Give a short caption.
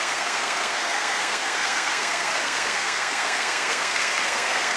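Large concert-hall audience applauding, a dense, steady clapping that holds at one level throughout.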